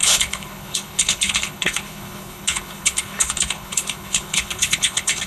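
Computer keyboard typing: quick runs of keystrokes broken by short pauses, over a faint steady low hum.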